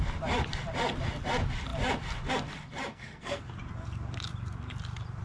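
Hand saw cutting wood in steady back-and-forth strokes, about two a second, stopping about three and a half seconds in; a low steady hum remains after the sawing stops.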